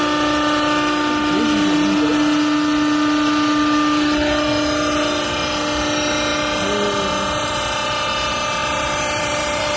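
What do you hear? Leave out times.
A vertical hydraulic clothes baler's pump motor runs with a steady hum.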